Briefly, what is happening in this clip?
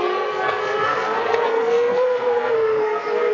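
Formula One car engines at high revs, the pitch falling and rising as the cars lift and accelerate through the corners.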